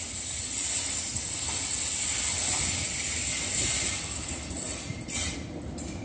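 Steam locomotive of DR class 35.10 rolling slowly closer. A steady high steam hiss runs over the low rumble and clank of its running gear, and the hiss stops about five seconds in.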